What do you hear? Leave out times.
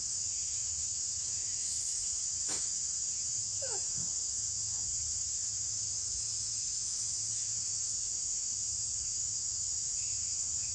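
Steady, high-pitched chorus of insects, with a low hum underneath.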